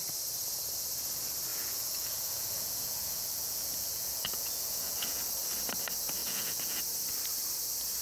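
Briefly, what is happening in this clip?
A steady high-pitched chorus of insects.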